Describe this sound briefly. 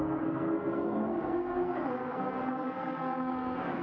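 Nissan Skyline GT-R cars accelerating hard down the straight.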